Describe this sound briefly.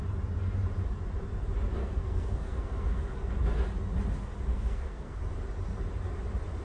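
Calgary C-Train light-rail car running along the track, heard from inside the passenger cabin: a steady low rumble with a faint humming tone above it and a few light clicks from the wheels and rails.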